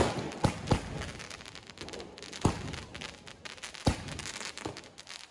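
Diwali firecrackers going off: about five loud, sharp bangs at irregular intervals, three of them within the first second, over a constant crackle of smaller pops.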